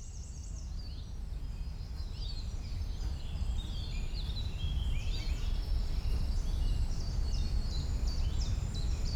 Soundscapes > Nature
A recording from a recent visit to Macclesfield Forest. Morning time.
ambience, birds, field-recording, forest, nature